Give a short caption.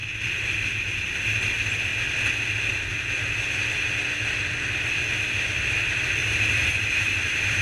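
Steady wind rush over a motorcycle-mounted microphone, with a Honda CBR125 single-cylinder engine running at road speed.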